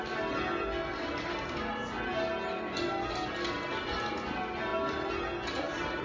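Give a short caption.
A ring of eight church bells, cast in 1878 by John Warner and Sons, being change rung by hand, heard from the ringing chamber below: a steady, even succession of strikes.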